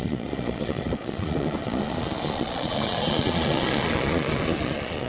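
WM-15AK track maintenance motor trolley passing on its diesel engine, with engine and running noise that swells about three seconds in and then eases.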